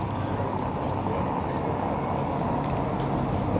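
Steady low outdoor background rumble, with a few faint high bird chirps about two seconds in.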